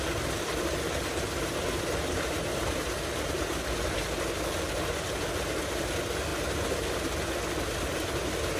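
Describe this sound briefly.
Tubewell water gushing steadily from a large outlet pipe into a concrete tank, a continuous rushing noise with a low rumble under it.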